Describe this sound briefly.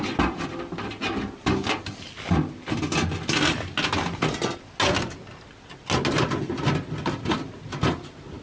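Irregular light clicks, taps and scrapes of thin titanium panels and pins being fitted together by hand as a folding titanium stove is assembled.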